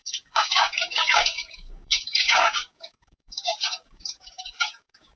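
Plastic-foil trading-card pack crinkling and crackling as it is torn open by hand, in irregular bursts with the loudest crackle about two seconds in.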